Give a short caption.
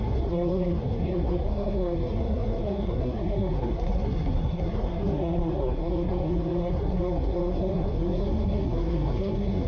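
Honda CBR 600 F3's inline-four engine pulling under way.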